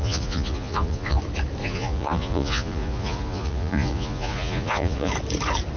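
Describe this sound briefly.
A dog chewing pieces of soft homemade muffin, with irregular wet smacks and clicks of its mouth.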